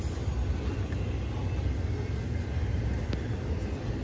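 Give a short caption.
Double-stack intermodal freight train's loaded well cars rolling past close by: steel wheels on the rails giving a steady low rumble.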